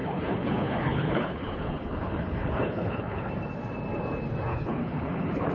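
A-10 Thunderbolt II jet flying past, its twin turbofan engines making a steady rushing noise with a high whine that slowly falls in pitch.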